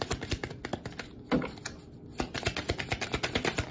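A deck of tarot cards being shuffled by hand: quick runs of crisp card clicks, several a second, broken by a short pause with a soft knock about one and a half seconds in.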